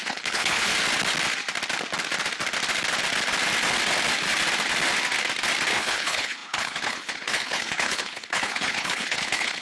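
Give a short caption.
Ground fireworks going off on a street: a loud, dense crackling of many small pops in rapid succession that hardly lets up, with a few brief dips.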